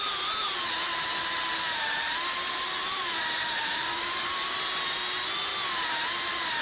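Small FPV quadcopter's electric motors and propellers buzzing steadily, the pitch wavering up and down as the throttle changes, over a constant hiss of air from the props.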